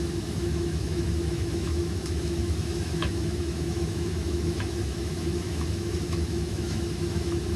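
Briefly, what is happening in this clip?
Steady low hum of a fume hood's ventilation with a constant mid-pitched tone.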